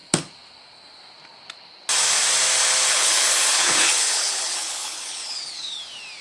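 A couple of sharp knocks, then a corded Makita electric drill starts abruptly about one and a half seconds in and runs at full speed, drilling holes in sheet metal. About three and a half seconds in its speed drops, with a falling whine as the motor slows over the next few seconds.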